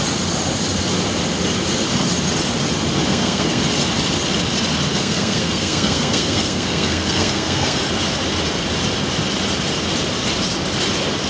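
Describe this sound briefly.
Empty container flat wagons of a long freight train rolling past steadily, wheels clattering over rail joints with a steady high whine from the wheels on the rails.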